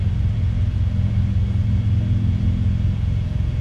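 Steady low hum of background room tone, several steady low tones under a faint hiss, unchanging throughout.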